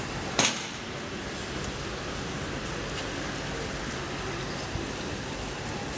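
Steady city street noise from road traffic, with one sharp knock about half a second in.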